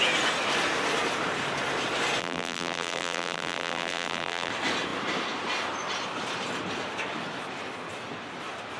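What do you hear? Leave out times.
Freight train cars, double-stack intermodal well cars, rolling past with wheels clicking over the rail joints.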